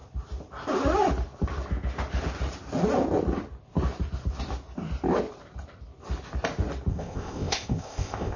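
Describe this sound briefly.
A large nylon backpack being lifted and turned over, its fabric rustling and its straps and buckles knocking.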